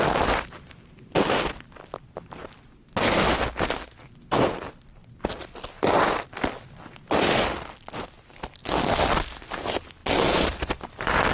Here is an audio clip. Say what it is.
Soundscapes > Nature
Footsteps in a frozen snow various speed recorded with zoom H5